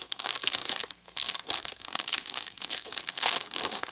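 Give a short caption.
Plastic foil wrapper of a 2018 Topps Series 2 baseball card pack crinkling and tearing as it is pulled open by hand, with a dense run of sharp crackles.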